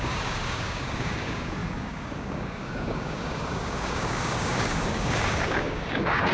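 Airflow of a paraglider in flight rushing and buffeting over the pilot's camera microphone, a steady heavy wind noise that swells louder about six and a half seconds in.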